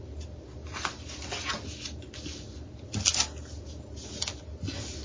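Tarot cards being handled: faint, scattered rustles and light taps as cards are set down and another is picked up, with a louder cluster a little past two and a half seconds in.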